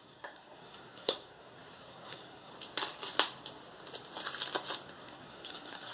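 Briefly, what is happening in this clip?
Plastic shrink-wrap being torn open and peeled off a hardcover book, crinkling and crackling in irregular bursts.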